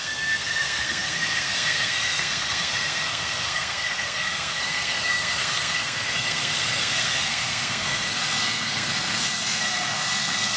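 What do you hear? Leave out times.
Boeing 737-800's CFM56-7B jet engines spooling up to takeoff thrust.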